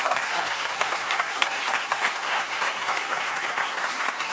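Live studio audience applauding steadily, many hands clapping at once.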